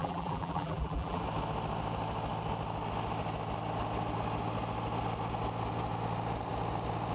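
Case 311-B tractor engine idling steadily, with a fast, even run of firing pulses under a constant hum.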